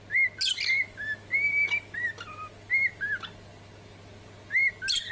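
Cockatiel whistling a tune in short arched notes, with a pause of about a second before it starts whistling again near the end.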